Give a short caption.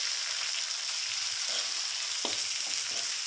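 Oil sizzling in a metal wok as shallots, soup celery and spring onion are stir-fried, with a metal spoon scraping and knocking against the pan.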